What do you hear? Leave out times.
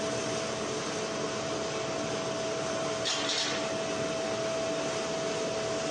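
A cupola furnace's air blower runs with a steady rushing noise and a constant whine.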